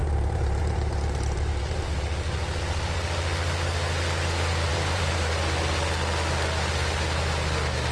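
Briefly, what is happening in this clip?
Sonex homebuilt light aircraft's piston engine and propeller running at low taxi power, a steady engine note.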